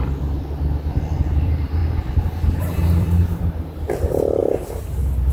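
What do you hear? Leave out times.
A horse rolling on the ground in dirt.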